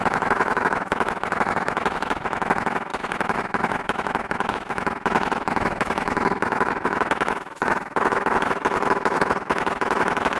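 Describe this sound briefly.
Rubber mallet tapping rapidly and repeatedly on a ceramic tile, bedding it into the mortar of a door threshold.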